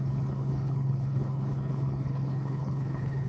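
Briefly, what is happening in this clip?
Light helicopter's engine and rotors heard from inside the cabin: a loud, steady drone with a strong low hum.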